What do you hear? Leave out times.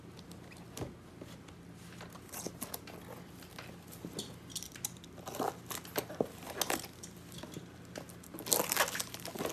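Packaging of a Funko Mystery Mini blind box being crinkled and torn open by hand.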